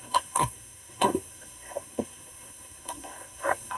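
A few separate clicks and short mechanical knocks at uneven intervals from a sewing machine and the fabric being handled at it, with no steady motor run.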